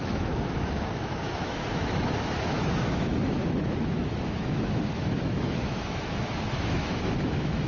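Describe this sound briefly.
Ocean surf breaking and washing up the beach, with wind buffeting the microphone in a steady low rumble.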